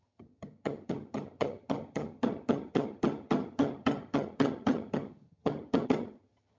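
Mallet striking the end of a steel rod again and again, driving it into a hole in a maple vise jaw: a steady run of sharp knocks at about four a second, with a short break before the last two or three blows.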